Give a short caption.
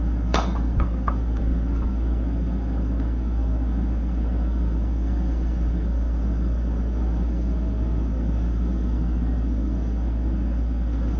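Scattered sharp clicks and taps of a screwdriver working against a MerCruiser sterndrive gimbal housing as a bent aluminium retaining nail is pried out of its pivot pin.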